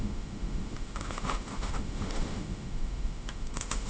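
Knife slitting and peeling the cellophane shrink-wrap off a CD jewel case: faint crinkling of plastic film, with a cluster of sharp crackles near the end.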